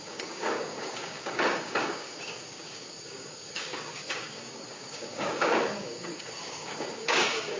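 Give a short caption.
Steady, high-pitched insect chorus.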